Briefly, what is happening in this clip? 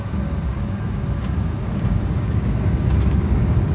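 Embraer 170's twin GE CF34-8E turbofan engines heard from inside the cabin, spooling up to takeoff thrust.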